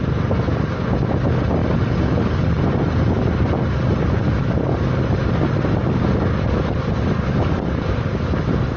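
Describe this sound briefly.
Steady low rumble of a running vehicle engine, with wind on the microphone.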